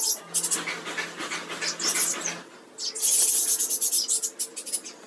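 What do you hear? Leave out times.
Silk saree fringe threads and fabric rubbing and rustling between fingers as knots are tied, in several short scratchy bursts with quieter gaps between.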